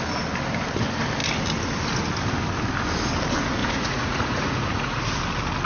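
Steady outdoor city-street background noise, a low rumble of wind on the microphone and distant traffic, with a few light clicks about a second in.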